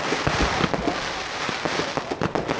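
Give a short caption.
Professional display fireworks.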